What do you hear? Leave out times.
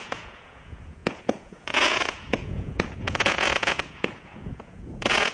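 A 16 mm quiet firework cake (Celtic Fireworks 'Spit Crackle Strobe') firing shot after shot.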